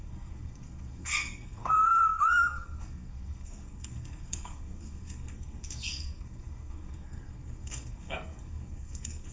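Young African grey parrot giving two short whistle-like calls about two seconds in, the second bending upward in pitch. Faint scattered clicks and a few brief chirps follow as it climbs.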